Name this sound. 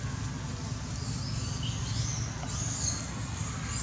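animal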